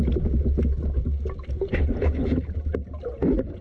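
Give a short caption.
Muffled rush and gurgle of water around a submerged camera during a night spearfishing dive, surging and ebbing with the diver's movement. It is broken by a few sudden brief drop-outs.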